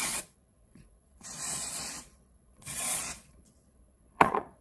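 Aerosol texturizing hair spray hissing in short bursts as it is sprayed onto the hair: the end of one burst, then two more. A single sharp knock near the end.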